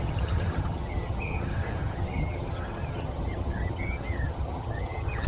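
A bird calling outdoors: a string of short, quick chirps that rise and fall, over a steady low rumble.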